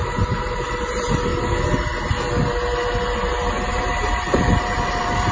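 Side-loader garbage truck running, its diesel engine rumbling under a steady whine as the hydraulic grabber arm extends out toward a wheelie bin. A clunk about four and a half seconds in.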